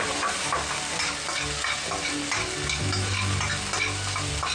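Chopped shallots, tomato and curry leaves sizzling as they sauté in hot oil in a stainless steel kadai, stirred with a spoon that scrapes and taps against the pan many times.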